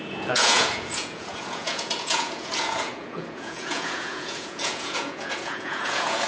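A toy tractor knocked down onto a tiled floor about half a second in, then clicking and rattling as it is pushed about on its toothed wheels. A rising rush of noise swells near the end.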